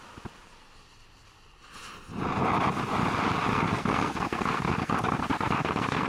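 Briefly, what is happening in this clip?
Jumping Jelly Beans ground fountain firework spraying sparks and jumping stars with a loud hissing crackle. It comes in four long phases that die down between them.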